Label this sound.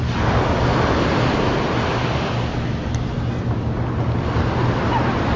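ocean waves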